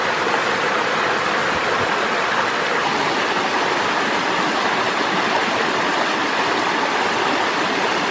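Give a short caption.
Shallow rocky stream rushing over small cascades.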